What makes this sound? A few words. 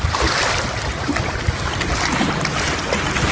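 waves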